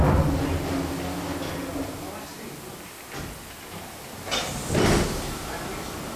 Squeaky iron gate with cascading water background